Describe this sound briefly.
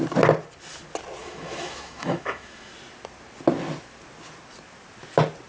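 Cardboard iPad mini box handled and turned over a wooden table: irregular knocks and taps, five or so sharper ones, with fingers rubbing and sliding on the card in between.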